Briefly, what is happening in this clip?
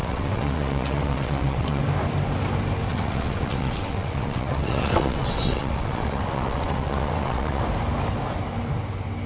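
A truck engine running steadily, heard from inside the cab as a low drone that rises a little in places.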